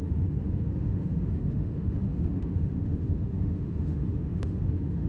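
Steady low rumble of an Airbus A320's engines and airflow heard from inside the passenger cabin on approach to landing, with a single faint click about four and a half seconds in.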